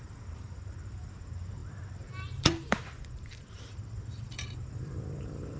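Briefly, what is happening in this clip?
Mathews V3 compound bow firing: a sharp crack as the string is released.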